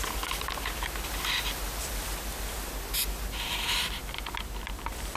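Small wet clicks and smacks from a litter of 15-day-old Siamese kittens suckling, coming in scattered little clusters, with brief soft rustles as they shift against their mother and the blanket.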